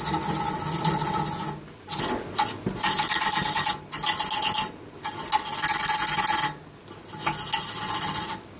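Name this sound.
drill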